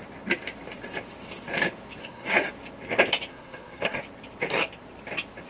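3D-printed plastic threads being screwed together by hand as a printed part is twisted into the moon lamp globe, giving short dry scraping clicks about every two-thirds of a second.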